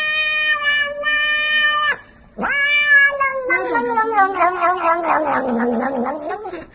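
A cat meowing in long, drawn-out calls: one held at a steady pitch for about two seconds, then a longer one that falls in pitch and turns wavering and rough, with another beginning right at the end.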